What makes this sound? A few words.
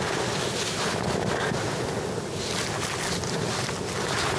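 rifle sling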